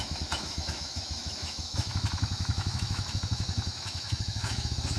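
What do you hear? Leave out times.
Small motorbike engine chugging at low revs as it is ridden slowly along a rough dirt track, its firing pulses distinct and even. A steady high hiss runs over it.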